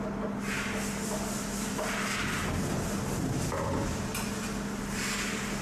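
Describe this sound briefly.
Rustling, clicking and knocking of wire leads and terminal-block screws being handled while output wires are fitted to a terminal block.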